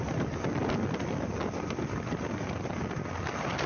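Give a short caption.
Steady wind rush over the microphone of a motorcycle at road speed, with a low engine and road rumble underneath.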